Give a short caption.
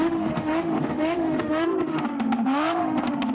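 Nissan 350Z's 3.5-litre V6 held high and blipped on the throttle over and over.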